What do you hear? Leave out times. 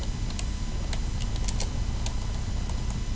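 Computer keyboard being typed on: a run of irregular keystroke clicks as a short phrase is entered, over a steady low hum.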